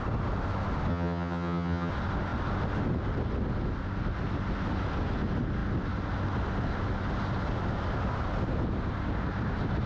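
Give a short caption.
Benelli TRK502X's parallel-twin engine running at a steady cruise of about 65 mph, with wind rushing over the microphone and tyre noise. The engine note holds even throughout.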